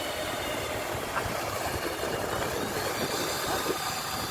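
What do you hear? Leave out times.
A vehicle's engine running steadily while driving along a road, mixed with wind and road noise.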